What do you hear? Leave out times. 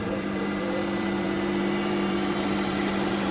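Diesel injector test bench running: its motor and high-pressure pump give a steady, even hum while a common-rail injector is under test.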